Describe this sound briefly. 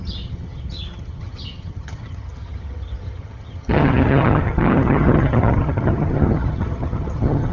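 Thunder rumbling low and dying away while a bird calls repeatedly with short falling chirps.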